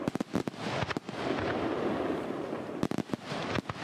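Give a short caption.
Aerial fireworks in a dense barrage: shells bursting in rapid succession.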